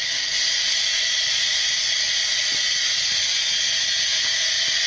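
Helium hissing steadily through a fill hose into the neck of a high-altitude balloon as it is inflated.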